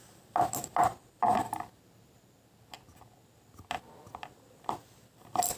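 Handling noise close to the microphone: a run of sharp clicks and knocks of small hard objects being moved, loudest about half a second in, with fainter ticks later and one more sharp knock near the end.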